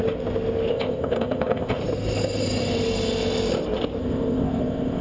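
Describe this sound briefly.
Hydraulic excavator's diesel engine running steadily under load with a constant whine, as the toothed bucket digs into sandy soil.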